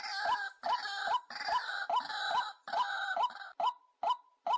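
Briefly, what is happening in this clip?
White-breasted waterhen calls played as a lure recording.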